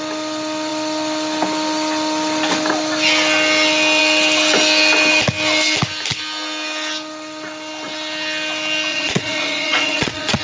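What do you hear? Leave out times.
Wooden boards knocked and set into place.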